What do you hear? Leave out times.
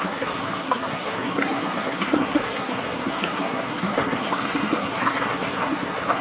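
Shallow creek water running over rocks in a steady babble, with a few faint small splashes.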